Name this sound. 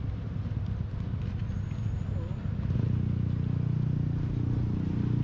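vehicle engine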